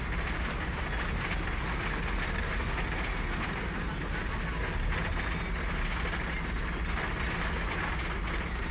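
Steady low rumble of road and engine noise inside the cabin of a moving road vehicle travelling at speed.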